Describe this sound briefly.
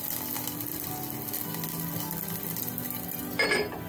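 Garlic, shallots and ginger sizzling in hot oil in a clay casserole pot, with a utensil clinking and scraping against the pot as they are stir-fried.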